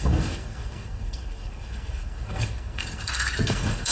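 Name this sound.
gas stove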